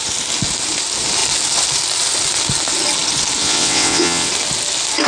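Ribeye steak and Brussels sprouts in chicken broth sizzling steadily on a Blackstone flat-top griddle, with a few light clicks of a metal spatula against the griddle. A brief loud burst of sound comes near the end.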